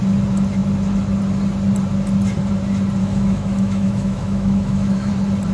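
Steady low hum, with a few faint light clicks as a metal crochet hook is worked through yarn.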